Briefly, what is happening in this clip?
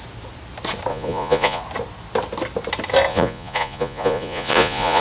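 DeWalt 12-inch miter saw with an 84-tooth blade running loud with a high, many-toned whine as it cuts into a roll of vinyl wrap.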